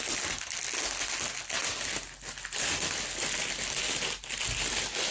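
Plastic packaging crinkling and rustling irregularly as the small bags of diamond painting drills are handled.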